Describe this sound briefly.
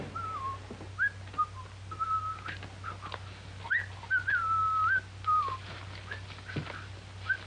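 A person whistling a short, wavering tune in repeated phrases.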